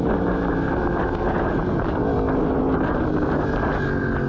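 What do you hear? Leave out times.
Sportbike engine running under way.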